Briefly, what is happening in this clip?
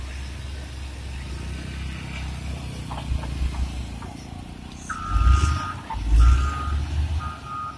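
Motor grader's diesel engine running.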